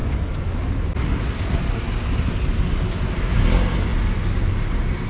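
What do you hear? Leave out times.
Street ambience with a steady low traffic rumble from road vehicles.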